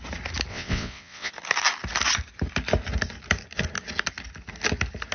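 A plastic press-on nail tray is slid into its paper box and the box flap is folded shut. The handling gives rustling and scraping with many small clicks and taps, and a longer rustle about one and a half seconds in.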